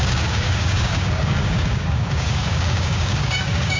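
Vintage tractor engine running with a rapid, loud chugging exhaust. A couple of short high tones sound near the end.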